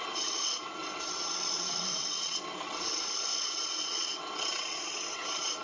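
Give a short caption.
Wood lathe turning a wooden blank while a hand-held turning tool cuts into it: a steady rasping scrape of the tool on the spinning wood, broken by several brief pauses, over a thin steady whine.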